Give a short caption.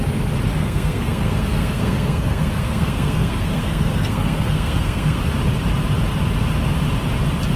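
Harvest machinery running steadily with a deep engine drone.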